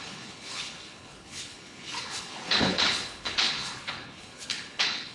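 Several irregular knocks and scuffs, mostly in the second half, as a large arched floor mirror is carried and set against a wall.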